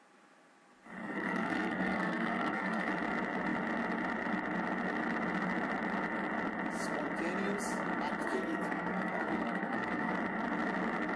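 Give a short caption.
Needle-electrode EMG signal played through the EMG machine's loudspeaker: a loud, dense, continuous crackle of many motor-unit discharges, like the full interference pattern of a maximal contraction but arising as spontaneous activity.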